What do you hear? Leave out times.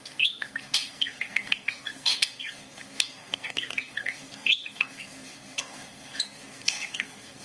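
Budgerigar chattering and warbling at its reflection in a chrome faucet, the head-to-reflection courtship and feeding behaviour of a male budgie.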